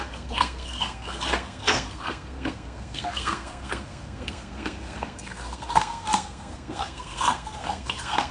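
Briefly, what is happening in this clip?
Close-miked biting and chewing of soft pink food strips: many short, irregular bites and mouth sounds, over a steady low hum.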